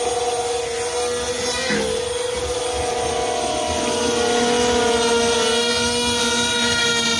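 JJRC M02 RC airplane's electric motor and propeller whining steadily as the plane holds a nose-up hover. The pitch dips briefly about two seconds in, and the whine gets louder past the middle.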